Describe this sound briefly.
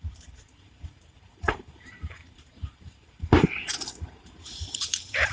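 Small firecrackers popping down the street: scattered sharp cracks.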